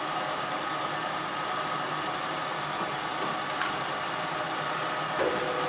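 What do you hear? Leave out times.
Manual metal lathe running with a steady gear whine over a constant machine hum.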